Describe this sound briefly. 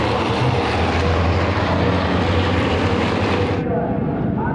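A pack of racing trucks' big turbo-diesel engines running hard around the circuit, several at once, their pitch climbing in steps through gear changes.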